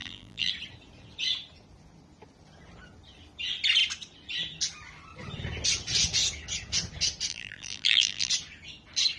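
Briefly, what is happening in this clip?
A flock of budgerigars chattering and warbling.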